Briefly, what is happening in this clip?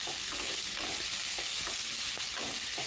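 Softened chopped onions frying in mustard oil in a kadai, with a steady sizzle. A wooden spatula stirs them, making frequent short scrapes and light taps against the pan.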